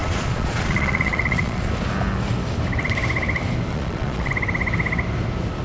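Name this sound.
animal call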